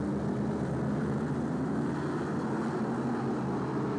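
Several BRISCA F1 stock cars' V8 racing engines running hard in a race. The loud, steady drone wavers in pitch as the cars pass and lap the oval.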